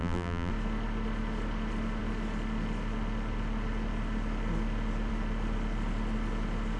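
Dacia Solenza car engine running with a steady drone that holds one pitch throughout.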